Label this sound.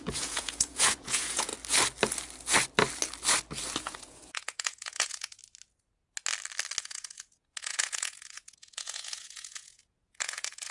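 clay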